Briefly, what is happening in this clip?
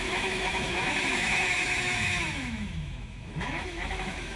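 Motorcycle engines in a group ride, repeatedly revving up and easing off, their pitch rising and falling again and again.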